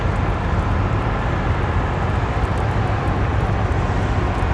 Kesterenstraat, Rotterdam, Netherlands - Vessels
A few vessels anchored close to the shore make a constant mechanic noise. You can also listen to the rain and some seagulls. Recorded with zoom H8